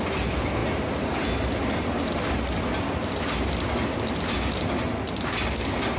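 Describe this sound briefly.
QH-9905 hot-melt-glue carton erecting machine running, a steady mechanical clatter with rapid, repeated clacks from its moving parts.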